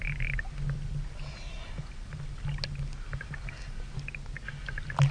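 Sea water lapping and sloshing against an action camera held at the waterline, with small clicks throughout. A single sharp knock comes near the end.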